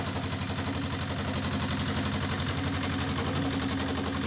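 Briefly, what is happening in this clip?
Engine of a wedge-type firewood-splitting machine running steadily under load as the wedge is driven through logs.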